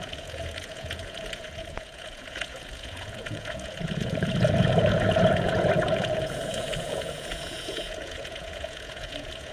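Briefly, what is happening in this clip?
Scuba diver breathing through a regulator underwater.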